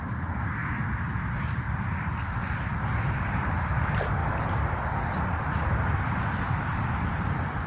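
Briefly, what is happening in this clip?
Outdoor pond-bank ambience.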